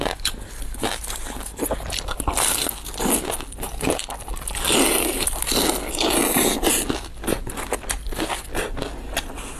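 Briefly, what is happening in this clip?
Close-up eating sounds: crunchy bites and chewing of crisp pan-fried vegetable pockets, the fried crust crackling.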